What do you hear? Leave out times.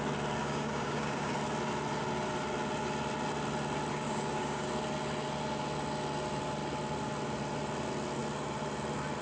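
Kubota L5018VN compact tractor's diesel engine running steadily under load, pulling a rotary tiller through flooded paddy mud.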